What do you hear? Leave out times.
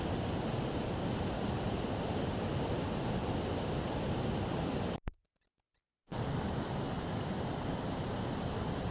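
Fast river rapids rushing in a steady, even noise.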